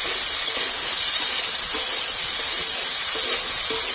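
Small whole potatoes and green chillies sizzling steadily in hot oil in an iron karai.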